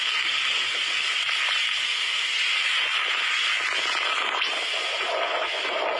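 Typhoon wind and driving rain heard as a loud, steady harsh hiss.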